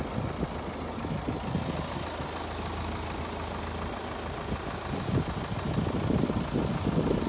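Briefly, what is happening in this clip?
Mitsubishi Fuso Canter truck's 4M50 four-cylinder diesel engine idling steadily.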